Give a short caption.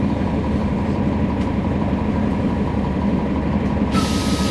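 Cabin sound of a NABI 40-SFW transit bus under way, recorded at the rear.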